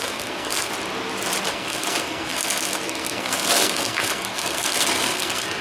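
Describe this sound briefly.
Clear plastic bag crinkling and rustling as a power sander is unwrapped by hand, with scattered clicks and knocks of handling.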